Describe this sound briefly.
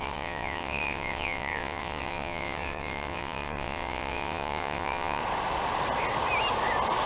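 Songbirds chirping in short rising and falling calls over a steady outdoor hiss.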